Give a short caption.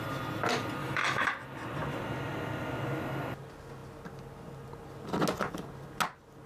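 Small parts being handled and fitted by hand: scattered clicks, taps and clinks of screws, metal brackets, fittings and MDF plate pieces.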